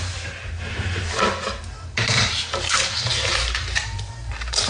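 Oysters in plastic packets handled on a wooden board: a string of light clicks and knocks, shell and plastic against wood, with a faint steady low hum behind.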